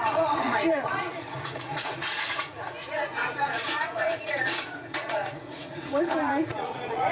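Indistinct voices of onlookers chattering, with a few sharp clinks and knocks in among them.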